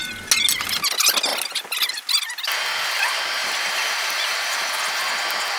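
Two sharp metal-on-metal hammer strikes about half a second apart near the start: a hand hammer tapping a center punch into a steel billet, with a short ring after each. A few light ticks follow, and from about halfway a steady hiss.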